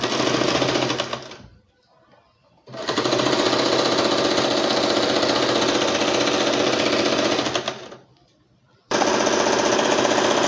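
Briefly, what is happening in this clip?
Wonder Stitch electric domestic sewing machine running in three steady bursts as it stitches a fabric strip onto cotton gingham.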